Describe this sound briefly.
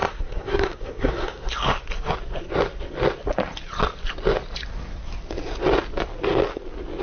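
Close-miked mouth crunching and chewing of ice dusted with green powder.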